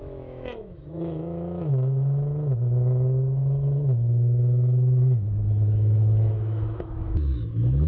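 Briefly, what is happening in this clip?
Nissan GT-R R35's twin-turbo 3.8-litre V6 through a full titanium Armytrix exhaust, revving hard in a series of runs. The pitch climbs in long pulls as the car accelerates away, and in several sharp rev blips it rises and falls quickly.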